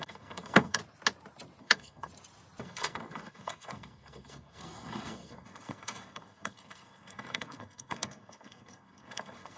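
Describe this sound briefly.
Bamboo poles knocking and clacking against each other and the wooden frame as they are handled and fitted, in scattered sharp knocks, a few of them much louder than the rest.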